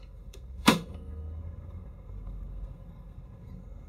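A GEYA DC circuit breaker on the MPPT line being switched closed by hand: one sharp, loud snap about a second in. The capacitors have been pre-charged through a resistor first, so it closes without drawing a massive inrush current.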